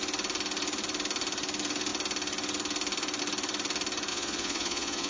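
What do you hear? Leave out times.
Super 8 film projector running: a steady mechanical whir and hum under constant hiss.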